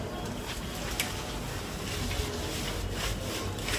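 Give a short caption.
Hands scrubbing a wet dog's soapy coat.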